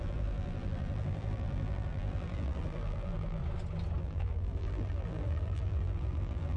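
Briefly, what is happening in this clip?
UTB 445 tractor's diesel engine running steadily under way, heard from inside its cab.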